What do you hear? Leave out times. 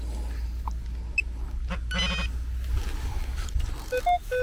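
Minelab Equinox 600 metal detector sounding a target signal as the coil sweeps over it.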